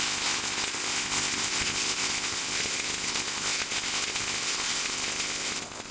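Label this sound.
fireworks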